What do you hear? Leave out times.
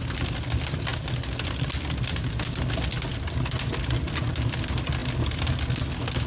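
Burning charcoal embers crackling.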